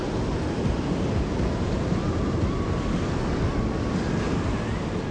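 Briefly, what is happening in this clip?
Ocean surf washing onto the beach, a steady rush of breaking waves, with wind rumbling on the microphone.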